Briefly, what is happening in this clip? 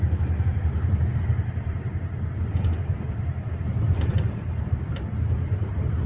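Steady low rumble of a road vehicle driving along, engine and tyre noise heard from inside the vehicle, with a few faint clicks.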